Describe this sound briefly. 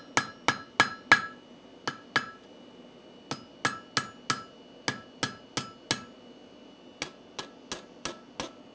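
Hand hammer striking a hot steel bar's rolled scroll finial on a steel anvil, a sharp ringing clang with each blow.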